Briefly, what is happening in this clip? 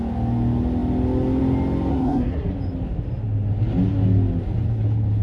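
Race car engine heard from inside the stripped cabin while lapping a circuit. The revs climb steadily through several long pulls and fall off between them, with quick rises after some of the drops.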